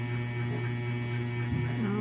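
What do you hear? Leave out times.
Steady low electrical hum, a mains-frequency buzz with faint higher overtones.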